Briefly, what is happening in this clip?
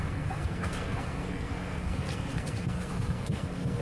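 Coach engine and running gear rumbling steadily at low speed, heard from inside the cabin.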